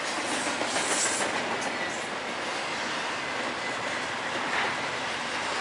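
Double-stack intermodal container cars of a CSX freight train rolling past: a steady rush and rattle of steel wheels on rail, with a brief high screech about a second in.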